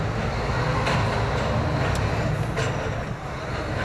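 Scania lorry's diesel engine running as the truck drives slowly along a street, heard inside the cab as a steady low rumble that swells slightly about a second in. A few faint clicks from the cab sound over it.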